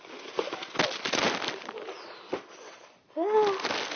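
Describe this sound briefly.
Plastic packaging crinkling and rustling as hands rummage in a package.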